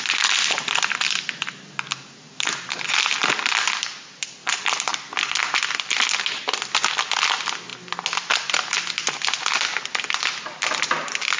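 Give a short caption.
Foil wrapper of a Kinder Surprise chocolate egg crinkling and tearing as it is peeled by hand.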